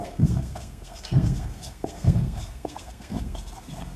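A pen writing: about four short strokes, with a few sharp taps of the pen in between.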